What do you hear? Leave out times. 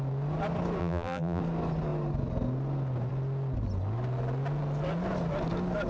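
Turbocharged Nissan GQ Patrol's TB42 petrol straight-six driving hard on a rough dirt track, its engine note rising and falling again and again as the revs change, with steadier stretches in between.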